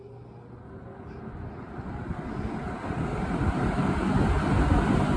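1970s Electrohome 20-inch box fan spinning up from rest. The rush of air grows steadily louder over about five seconds, with a deep rumble underneath, then levels off near the end.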